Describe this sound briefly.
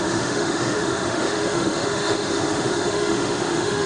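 Electric drill boring holes in a steel plate, a steady running noise that changes abruptly several times where short clips are cut together.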